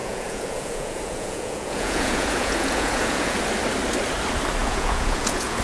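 Steady rush of river water running over rocky rapids, louder from about one and a half seconds in.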